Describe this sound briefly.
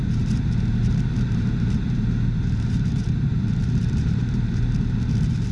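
Cessna 210's six-cylinder piston engine and propeller droning steadily in flight, heard inside the cabin as an even, loud low hum with wind rush over it.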